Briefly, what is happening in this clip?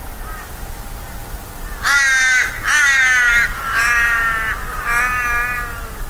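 A crow cawing.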